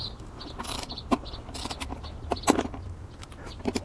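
A few faint, irregular clicks and knocks from a torque wrench tightening a mower blade bolt and the steel blade being handled on the mower deck.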